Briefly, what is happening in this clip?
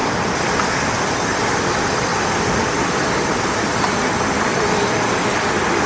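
Steady outdoor background noise, an even hiss with no distinct events.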